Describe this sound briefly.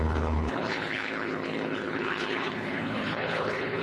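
Piston engines of propeller fighter planes droning steadily and loudly.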